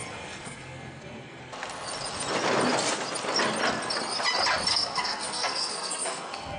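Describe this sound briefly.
Komatsu PC400LC hydraulic excavator demolishing a brick storefront: repeated crashes as its bucket strikes the wall, over the steady running of its diesel engine.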